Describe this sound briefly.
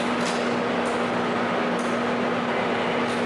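A steady low hum over an even background rush, with scattered faint clicks and ticks.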